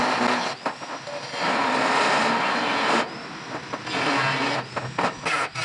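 Angle grinder cutting steel, a harsh grinding noise that breaks off twice, each time followed by the disc's whine winding back up. Near the end the cutting comes in short, quick stretches.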